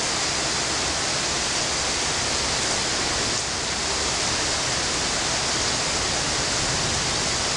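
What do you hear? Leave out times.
Rain falling steadily, a dense even hiss that stays constant throughout.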